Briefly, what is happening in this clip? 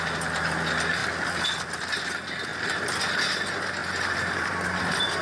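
Sonalika tractor's diesel engine running hard under heavy load while pulling a disc harrow through dry soil, with the harrow's metal frame and discs rattling and grinding.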